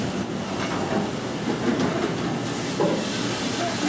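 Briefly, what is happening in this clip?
Pasta in sauce sizzling in a sauté pan on a gas range, a steady noise throughout, with a few sharp knocks and clinks of kitchen utensils.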